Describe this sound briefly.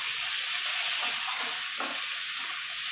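Sliced chillies, shallots and garlic sizzling steadily in a hot wok while a steel spatula scrapes and knocks against the wok as they are stir-fried.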